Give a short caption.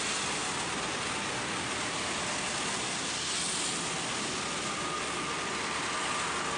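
Heavy diesel trucks passing close by on a wet road, with a steady engine rumble and tyres hissing on the wet asphalt.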